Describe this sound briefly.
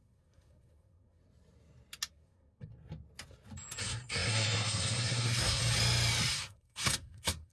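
Cordless drill run in repeated bursts, driving screws through aluminum diamond-plate sheeting.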